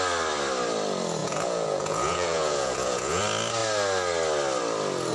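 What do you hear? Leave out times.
Two-stroke petrol chainsaw running throughout.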